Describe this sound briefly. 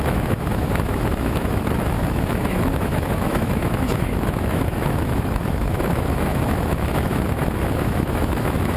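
Steady rush of air over a glider's canopy in flight, with wind buffeting the camera microphone. The noise is loud and even, with no engine.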